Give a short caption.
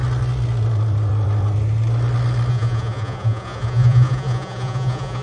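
Snowmobile engine running at low speed, a steady low drone whose pitch rises and falls slightly with the throttle.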